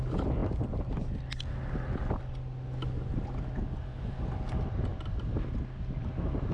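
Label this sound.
wind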